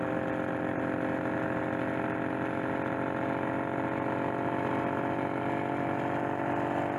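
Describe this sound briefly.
Motorcycle engine running steadily at cruising speed.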